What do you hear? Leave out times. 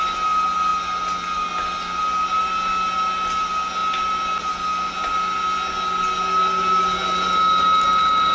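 Small electric meat grinder starting up.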